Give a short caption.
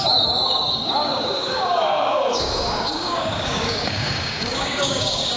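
Live basketball game sound in a gym: a basketball bouncing on the wooden court amid players' voices calling out, echoing in the large hall.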